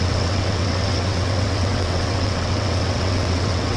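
Room tone: a steady low hum with a constant hiss over it, unchanging throughout.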